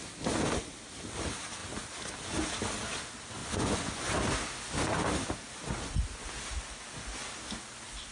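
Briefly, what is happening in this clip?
Duvet and bedding rustling as the bedcover is dragged and shifted over the bed.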